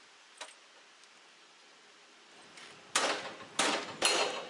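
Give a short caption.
Baseball bat striking the plastic casing of a CRT computer monitor.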